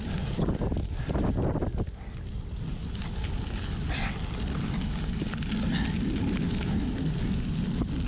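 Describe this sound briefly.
Wind buffeting the microphone of a cyclocross bike riding at race speed over rough ground, with a steady low rumble and scattered knocks and rattles from the bike.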